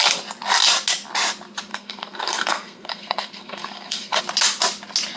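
Scissors snipping through a thin plastic water bottle, with the plastic crinkling and crackling between cuts in irregular sharp snips.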